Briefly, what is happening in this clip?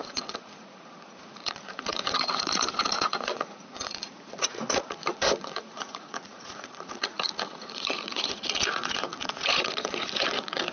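Gloved hands handling the parts and case of an old Weller soldering station.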